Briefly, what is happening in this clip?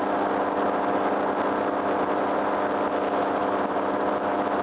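Tandem paramotor trike's engine and propeller running steadily in cruising flight, holding one even pitch without revving up or down.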